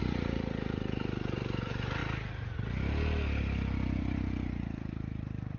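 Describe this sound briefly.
Jawa 42 motorcycle's single-cylinder engine pulling at low speed through deep mud ruts. The engine note rises and falls as the throttle is opened and closed, with a few brief dips as the rider eases off.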